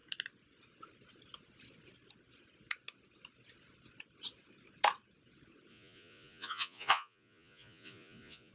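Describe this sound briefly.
Hands handling a DJI Mavic Air 2 drone's plastic body, arms and gimbal guard: scattered taps, clicks and rustles, with a few sharper clicks.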